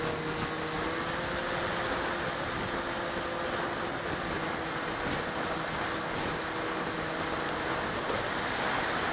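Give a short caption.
Motor and propeller of an FPV model aircraft heard from its onboard camera.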